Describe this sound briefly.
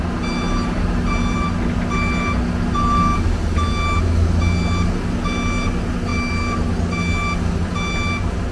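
Back-up alarm on heavy equipment beeping at an even pace, one pitch, over the steady running of a diesel engine.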